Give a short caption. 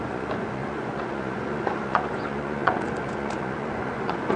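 A steady mechanical hum, as from a distant motor, drones with a few fixed tones.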